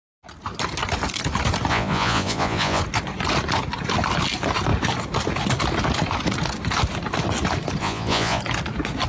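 Hooves of a string of pack mules walking past on a rocky trail: an irregular, continuous run of sharp clip-clops and knocks, starting about half a second in.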